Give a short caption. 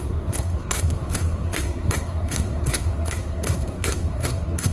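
Hand-twisted pepper grinder cracking Tellicherry black peppercorns.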